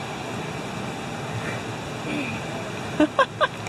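Steady background noise of road traffic, with a few short loud spoken words about three seconds in.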